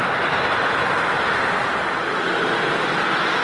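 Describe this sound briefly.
Jet airliner engines.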